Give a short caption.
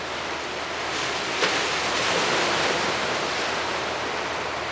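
Sea surf washing over and breaking against large rocks on a stony shore: a continuous rush of water that swells with each breaking wave.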